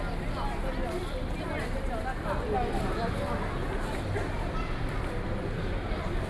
Banqiao District, New Taipei City - At the station mall
10 November 2012, 14:58